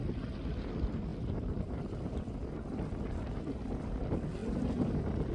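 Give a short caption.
Jet skis running across open water, with a steady wind rumble on the microphone and breaking surf mixed in.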